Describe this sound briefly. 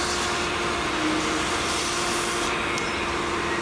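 Ridgid shop vacuum running with a steady hum and rush of air, its nozzle held at a freshly drilled hole in a polyethylene water tank to suck out the plastic shavings.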